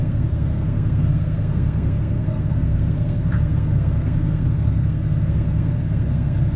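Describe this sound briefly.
Ford 7840 tractor's diesel engine idling steadily, heard from inside the cab.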